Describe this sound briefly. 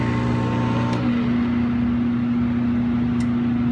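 Steady hum of a heat gun running on low.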